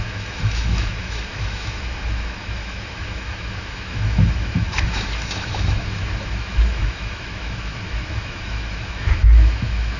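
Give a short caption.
Water splashing as a hooked blue catfish thrashes at the surface beside a plastic kayak.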